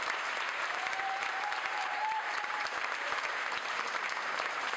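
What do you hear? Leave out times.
Sustained applause from a crowd, many hands clapping steadily.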